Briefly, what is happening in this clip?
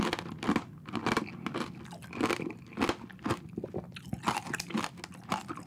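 Close-miked biting and chewing of tanghulu, strawberries coated in a hardened sugar-syrup shell. The glassy candy coating cracks and crunches between the teeth in many sharp crunches, one after another.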